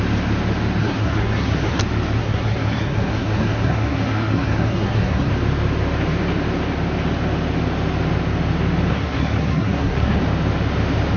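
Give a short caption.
Sakurajima car ferry's engines running with a steady low hum as the ship moves in toward its berth, over a wash of water and wind noise.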